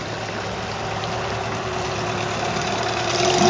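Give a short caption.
Small boat's outboard motor running over a steady wash of water.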